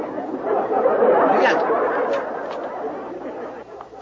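Studio audience laughing, a dense crowd laugh that swells about a second in and dies away toward the end.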